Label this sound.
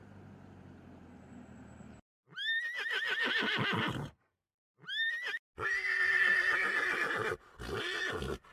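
horse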